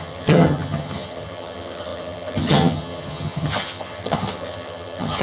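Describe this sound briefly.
Cardboard packaging being handled and set down on a table.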